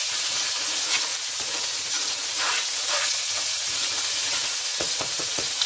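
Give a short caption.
Onion-tomato masala sizzling in a pot as it is fried down with a little added water, stirred with a wooden spoon.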